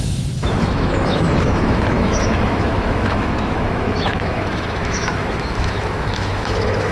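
Outdoor ambience: a steady low rumble with a few scattered short clicks and faint high chirps.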